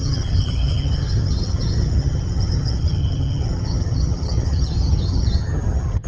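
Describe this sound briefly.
Crickets keeping up a steady, high, pulsing trill.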